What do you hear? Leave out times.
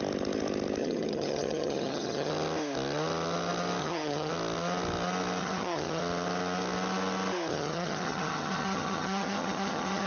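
Tanaka 33cc top-handle two-stroke chainsaw running at high revs, its throttle let off and squeezed again several times so that the engine note dips and climbs back each time.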